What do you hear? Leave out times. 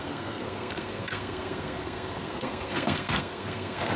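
Irregular clicks, knocks and rattles of plastic parts and tools being handled as an air-conditioner control board is taken out of its housing. They come in clusters over a steady room hum.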